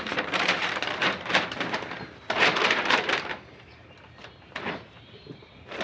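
A large paper wiring schematic being unfolded and handled, rustling and crackling for about four seconds. It goes quiet for a couple of seconds, then rustles again near the end as the sheet is laid down.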